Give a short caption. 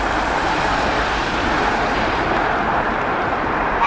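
Steam whistle of Baldwin tank locomotive No. 778, sounded for a road level crossing.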